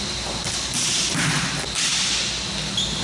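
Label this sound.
volleyball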